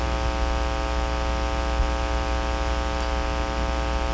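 Steady electrical mains hum with a row of evenly spaced steady tones over light hiss, from the recording setup; one faint click about two seconds in.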